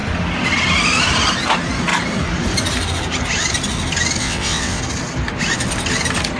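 Small electric motor of a Vinciph 1:18 scale 2WD RC buggy whining, rising and falling in pitch as the car speeds up and slows. Two sharp clicks come a little over a second in.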